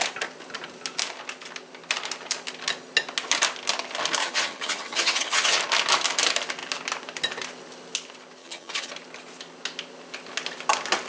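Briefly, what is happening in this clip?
Kitchen shears snipping and a glass bowl clinking against a metal pot.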